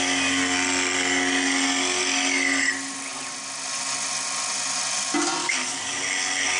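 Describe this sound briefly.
CNC milling machine spindle whining steadily while an end mill cuts a circular pocket in a metal plate, the cutting noise wavering in a regular cycle as the tool goes round.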